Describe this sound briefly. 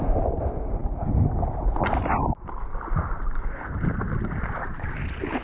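Seawater sloshing and splashing around an action camera at water level on a surfboard while the surfer paddles, with wind buffeting the microphone.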